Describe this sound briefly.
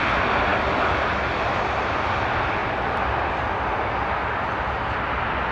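Airbus A320neo's CFM LEAP-1A turbofan engines running as the jet moves along the runway.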